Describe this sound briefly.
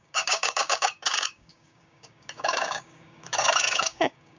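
Scraping on the edge of a white lamp globe, in short runs of fast rasping strokes with brief pauses between: burr shards left from cutting are being cleaned off.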